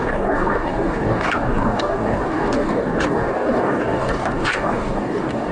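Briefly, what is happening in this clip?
Steady underwater water noise, with a few faint clicks.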